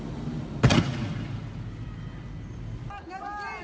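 A single loud bang about a second in, ringing out briefly, over the low rumble of an armoured vehicle's engine. About three seconds in, the rumble gives way to raised voices calling out.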